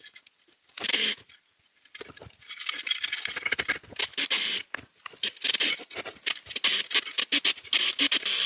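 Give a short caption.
Scattered clicks and scratches of hands handling a cordless drill with an acrylic coil-winding jig in its chuck and enamelled copper wire.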